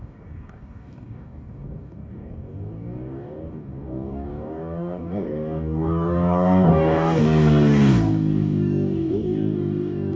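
Ducati 959 Panigale's L-twin engine accelerating toward the listener, its pitch climbing with brief dips as it shifts up. It is loudest around seven and a half seconds in as it passes, then drops sharply in pitch and runs on lower as it moves away.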